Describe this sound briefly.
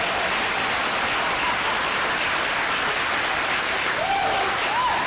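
Audience applauding and cheering, with a few voices whooping over the clapping.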